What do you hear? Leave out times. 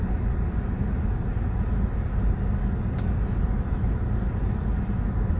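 Steady low rumble of a car's cabin, with a few faint clicks.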